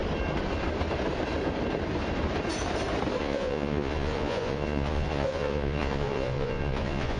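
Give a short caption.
Freight cars of a long mixed freight train, lumber flatcars and autoracks, rolling steadily past at close range: continuous wheel-on-rail noise with no break, and a faint steady high tone underneath.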